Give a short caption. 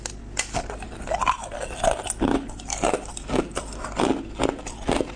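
Hard ice cubes being bitten straight from an ice cube tray and chewed.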